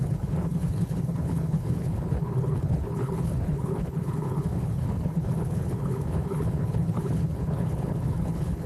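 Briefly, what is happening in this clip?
DN-class iceboat sailing at speed: a steady low rumble of its steel runners on the ice, mixed with rushing wind.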